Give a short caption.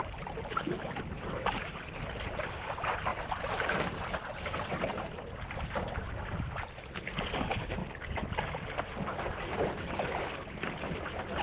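Water rushing and splashing along the hull of a one-person outrigger canoe being paddled at speed, with the splash of the single-blade paddle strokes.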